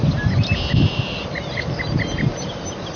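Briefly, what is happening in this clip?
Outdoor field ambience: birds chirping in runs of short, quick repeated notes, with a couple of brief buzzy trills and irregular low muffled thumps underneath.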